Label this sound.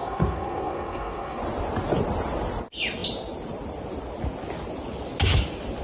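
axe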